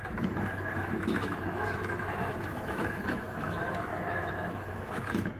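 Homemade remote-control aircraft tug driving and turning under radio control: its two 350-watt DC electric motors, chain-driven to the wheels, make a steady faint whine, with a few light knocks. The drive eases off about five seconds in.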